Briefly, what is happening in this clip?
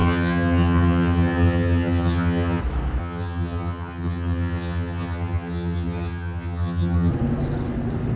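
Street traffic: cars driving past one after another.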